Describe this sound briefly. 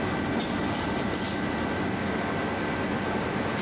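Automatic rice bagging machine running.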